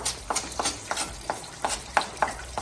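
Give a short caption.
Wooden spoon tapping and scraping chopped coriander off a plastic chopping board into a pot.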